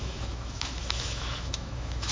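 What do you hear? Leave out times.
About ten irregular sharp clicks and light taps, as of fingers handling and tapping a phone, over a steady low hum.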